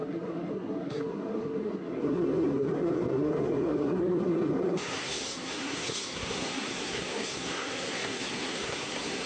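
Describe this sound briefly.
Shop machinery running steadily: a gas forge burning and a metal-cutting bandsaw cutting steel hammer stock.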